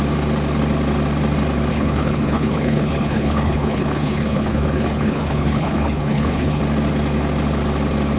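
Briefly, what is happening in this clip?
A steady, low, engine-like hum with several held tones.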